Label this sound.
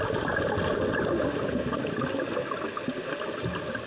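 scuba bubbles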